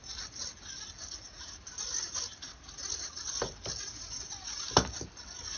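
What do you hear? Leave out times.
Sphero robotic balls rolling on a board and knocking irregularly against the wooden frame edges as they collide and change heading, sharp clicks over a steady high whine.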